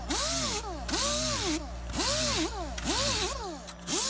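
Air-powered angle grinder with a coarse 24-grit disc sanding Styrofoam, run in short repeated bursts a little under a second apart. Its whine rises and falls in pitch with each burst, over a loud hiss.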